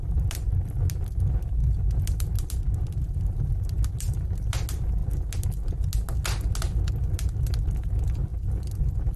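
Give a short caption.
Wood fire crackling: frequent sharp, irregular pops and snaps over a steady low rumble of the burning.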